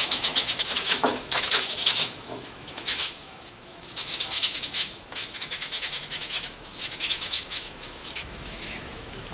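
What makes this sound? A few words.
sandpaper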